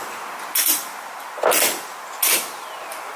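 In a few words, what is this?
ratchet strap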